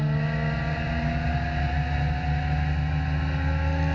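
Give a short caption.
Legend race car's Yamaha motorcycle-derived inline-four engine running hard under racing load, heard from inside the cockpit.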